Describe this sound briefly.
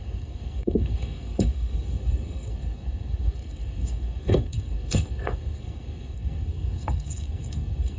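Metal tweezers tapping and clicking against paper as small pressed flowers and paper pieces are picked up and arranged, with scattered light clicks and paper rustles over a low steady hum.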